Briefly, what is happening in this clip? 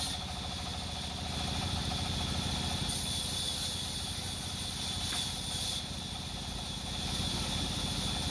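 Sawmill band saw running and slicing red mahogany boards lengthwise.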